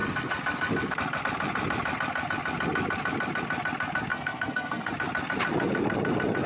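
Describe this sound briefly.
Single-cylinder diesel engine of a Kubota ZT140 walk-behind tractor running with an even, rhythmic chug.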